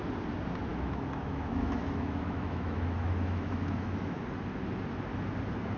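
Steady traffic noise, with a low vehicle rumble that swells about three seconds in.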